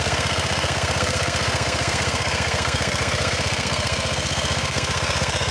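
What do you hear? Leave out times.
Honda Vision 110 scooter's small single-cylinder four-stroke engine idling steadily. Its sound changes abruptly a few times.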